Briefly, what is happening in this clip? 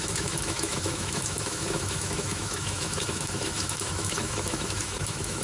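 Batter frying in hot oil in a pan.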